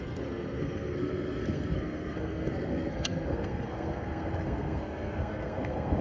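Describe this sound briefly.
Wind buffeting the microphone and the tyre rumble of a Lectric electric bicycle rolling over cracked asphalt, with a few sharp clicks along the way.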